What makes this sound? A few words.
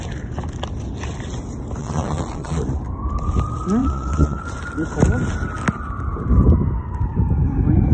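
siren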